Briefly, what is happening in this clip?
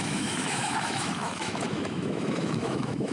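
BMX tyres rolling and carving on a mini ramp with a steady rumble.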